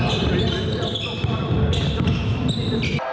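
Basketball being bounced on a gym floor amid voices and court noise, with several sharp thuds. The sound starts abruptly and cuts off suddenly a little after two and a half seconds in.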